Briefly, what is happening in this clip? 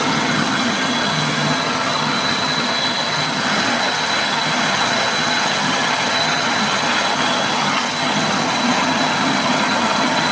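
Two-stage plastic recycling extruder line running.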